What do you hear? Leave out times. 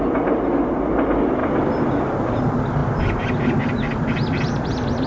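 Small birds chirping over a steady low rumble.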